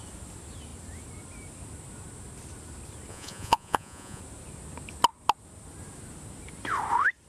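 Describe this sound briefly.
Wild birds calling in trees.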